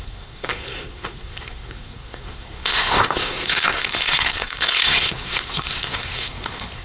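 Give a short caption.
Paper pages and cover of a picture book rustling and scraping as the book is handled close to the microphone.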